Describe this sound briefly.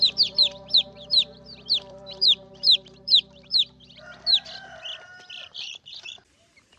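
A brood of young chicks peeping.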